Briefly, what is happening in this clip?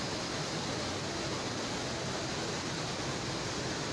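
Fast river water rushing over rocks at a waterfall: a steady, even whitewater roar.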